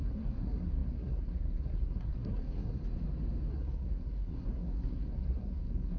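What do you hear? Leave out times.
Steady low rumble heard from inside the cabin of an Airbus A320 airliner: jet engine and airflow noise.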